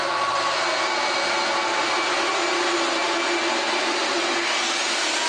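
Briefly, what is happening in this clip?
Shop vacuum dust collector with a cyclone separator, running steadily.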